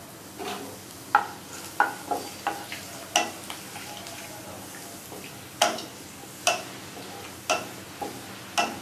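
A wooden spatula stirring cumin seeds in hot mustard oil in a nonstick kadai, knocking and scraping against the pan about a dozen times at uneven intervals. Under it the oil sizzles faintly and steadily.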